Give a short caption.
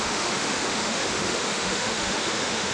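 Small mountain waterfall cascading over rock into a rocky creek: a steady, even rush of falling water.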